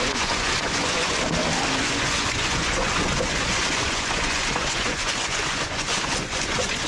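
Fat tires of an electric mountain bike rolling over a trail covered in dry fallen leaves: a steady rustle with many small crackles, mixed with wind noise on the microphone.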